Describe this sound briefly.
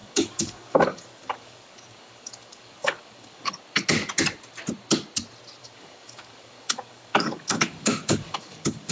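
Conch shells being cracked open with a hammer on a flat stone block: sharp, irregular taps and cracks of breaking shell, coming in quick clusters with short pauses between.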